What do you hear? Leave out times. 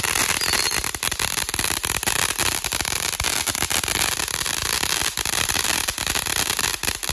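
Shotgun Fireworks 'Tiger Attack' fountain firework burning.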